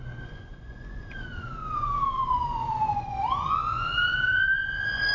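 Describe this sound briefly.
Emergency vehicle siren wailing loudly, sweeping up and down in pitch over a low road rumble.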